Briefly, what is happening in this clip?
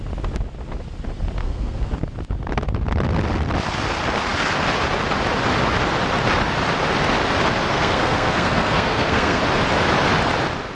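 Wind rushing over the microphone of a camera on a moving motorcycle at road speed.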